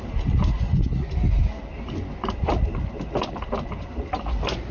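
Plastic lower fairing panel of a Honda ST1300 motorcycle being worked loose and pulled off by hand: a series of light clicks and knocks, with a low rumble in the first second or so.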